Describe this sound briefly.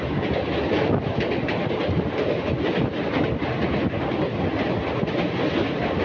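Barauni–Gondia Express express train running fast across a river bridge, heard from its open doorway: a loud, continuous rumble of wheels on rail with rapid clickety-clack over the rail joints.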